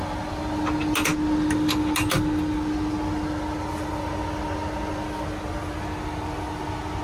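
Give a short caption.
Steady machinery hum with a low rumble inside a sleeper-train compartment, most likely the carriage's air conditioning and power supply.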